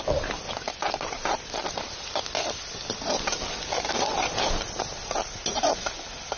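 Metal slotted spoon stirring and scraping onion masala frying in a pan over a wood fire, with scattered soft clinks and a faint sizzle. The onions are almost fried through.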